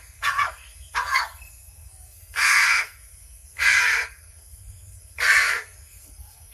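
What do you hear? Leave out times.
A hungry pet crow cawing over and over as it begs while being hand-fed.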